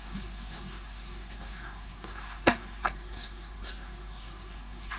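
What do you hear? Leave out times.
Scattered light knocks and clinks of a metal bowl and a round metal tray as hands lift bread dough out of the bowl and work it on the floured tray. There are about eight short hits.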